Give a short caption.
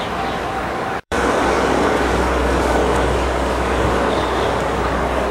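Small birds chirping in short rising notes over a steady outdoor background hiss.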